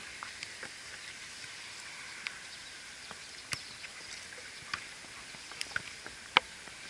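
Irregular sharp knocks of a football being kicked during small-sided play, over a faint steady hiss; the loudest knock comes a little before the end.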